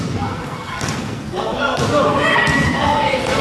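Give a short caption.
A basketball being dribbled and bouncing on a gym's hardwood floor during a youth game, short sharp knocks scattered throughout, under the shouting voices of players and spectators.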